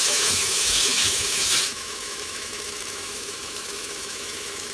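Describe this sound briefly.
Chopped tomatoes sizzling in hot oil in an Instant Pot's stainless steel inner pot.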